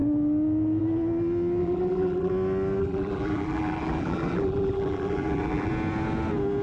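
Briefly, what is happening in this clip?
BMW S1000RR inline-four engine at high revs, heard onboard and mixed with heavy wind rush.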